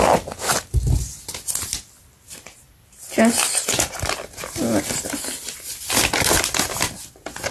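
Paper rustling and crinkling as a small folded sheet of lined notebook paper is taken from a backpack pouch and unfolded. There is a quiet pause in the middle, and the crinkling is loudest near the end.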